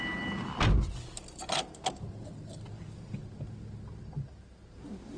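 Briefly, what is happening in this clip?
A repeating two-tone warning chime.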